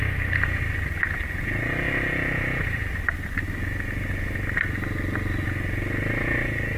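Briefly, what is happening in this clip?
Honda 400EX quad's single-cylinder four-stroke engine running at a fairly steady throttle, heard from a helmet-mounted camera.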